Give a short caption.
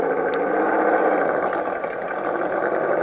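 Electric motor and gearbox of an RC scale crawler whining as it creeps along, the pitch rising and falling with the throttle.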